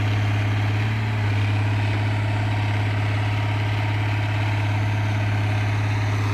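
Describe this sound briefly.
Excavator's diesel engine running steadily at idle, a loud, constant low drone.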